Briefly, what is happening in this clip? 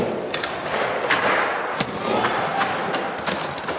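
Skateboard rolling fast on a smooth ramp surface, its metal trucks grinding along a ledge edge in a 50-50, with several sharp knocks as the wheels come down and strike.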